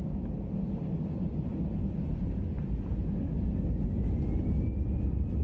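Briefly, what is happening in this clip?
Airbus A320's turbofan engines, heard from a cabin seat over the wing, spooling up to takeoff thrust.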